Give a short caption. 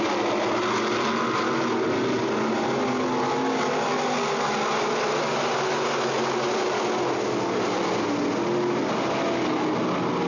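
A pack of Sport Modified dirt-track race cars running laps together, many engines at once, their pitches rising and falling with the throttle.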